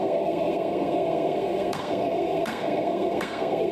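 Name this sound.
hammer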